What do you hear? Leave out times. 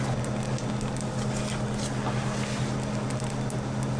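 Steady electric motor hum in a kitchen.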